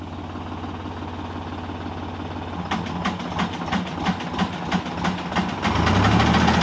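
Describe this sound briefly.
Tractor-mounted cable tree shaker for walnut and almond harvesting, driven by a New Holland orchard tractor.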